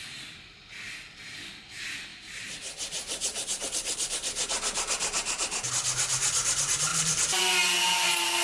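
Sandpaper rubbed back and forth over a wooden knife handle clamped in a vise: a few slow strokes, then quick, even strokes several a second. About seven and a half seconds in, a small power tool starts whining.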